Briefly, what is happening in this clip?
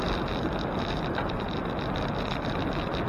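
Steady rush of wind buffeting the microphone of a camera riding along on a moving bicycle.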